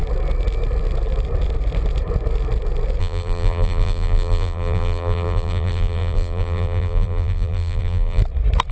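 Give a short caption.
Wind buffeting and road rumble on a bicycle-mounted camera's microphone while riding in traffic.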